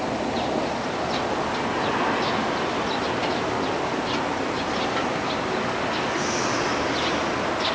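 Small birds chirping in many short notes, with a couple of longer high calls past the middle, over a steady background rumble of outdoor noise.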